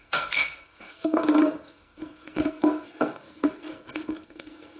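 Flexible corrugated plastic drain hose being bent and handled into place, giving a run of sharp plastic clicks and crackles that thin out near the end.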